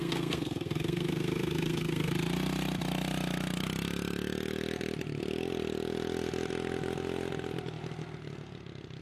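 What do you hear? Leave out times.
Small dirt bike's single-cylinder engine running loudly right after starting.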